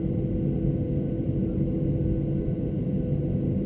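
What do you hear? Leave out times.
Boeing 737-600's CFM56-7B jet engines running at taxi idle, heard inside the passenger cabin as a steady low drone with a few constant hum tones.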